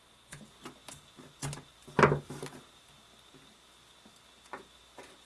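Scissors snipping through nylon paracord, with a scattering of short clicks and handling noises. The loudest snip or knock comes about two seconds in, and a few fainter clicks follow near the end.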